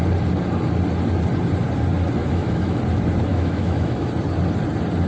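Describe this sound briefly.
Steady low rumble of a car driving on a snow-covered road, heard from inside the cabin: engine and tyre noise with a few faint clicks.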